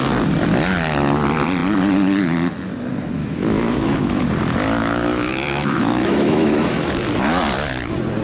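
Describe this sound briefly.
Motocross dirt bike engines at high throttle, their pitch climbing and dropping back again and again as the riders open and close the throttle.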